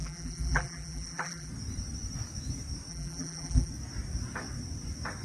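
Insects chirring in a steady high-pitched drone, over a low rumble with a few soft knocks.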